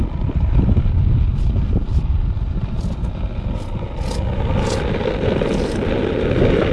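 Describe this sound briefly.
Wind buffeting the microphone with a heavy, gusting rumble, mixed with scattered clicks, scrapes and clatter of food and utensils being handled in a pan on a portable gas stove.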